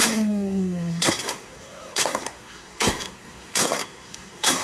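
Edge of a plate chopping through a roast suckling pig's crisp crackling skin: six sharp cracks, about one a second.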